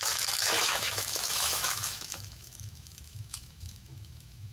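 Packaging crinkling as it is handled for about two seconds, then dying away to a low hum with a couple of faint clicks.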